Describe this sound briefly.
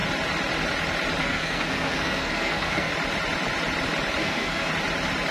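Band sawmill running without cutting, a steady loud mechanical whir and hiss from its motor and moving blade.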